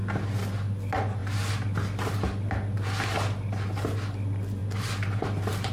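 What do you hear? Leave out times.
Hands working a wet, sticky bread dough in a plastic bowl, pulling and folding it over: soft squelches and rubbing with a few sharper slaps.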